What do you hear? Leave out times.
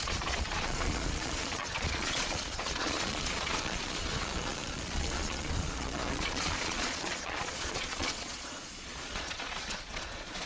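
Mountain bike tyres crunching and skidding over loose dirt and rocks on a fast descent, with the bike clattering and rattling over bumps and wind rushing on the microphone.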